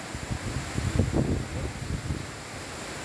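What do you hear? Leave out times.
A tall waterfall falling onto rock, giving a steady, dense rush of water.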